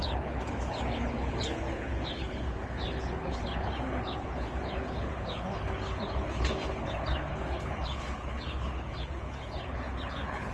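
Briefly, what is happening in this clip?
Small birds chirping: many short, high chirps repeating throughout, over a steady low rumble.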